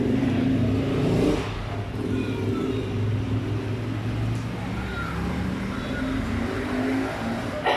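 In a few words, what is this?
vehicle engine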